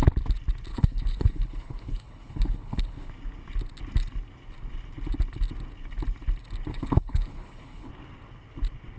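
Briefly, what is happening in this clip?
Mountain bike rattling and knocking over a rough dirt trail at speed, with wind rumbling on the microphone.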